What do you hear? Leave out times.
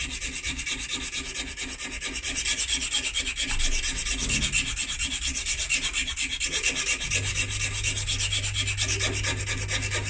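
A hand file rasping back and forth over a stem held in a lathe chuck.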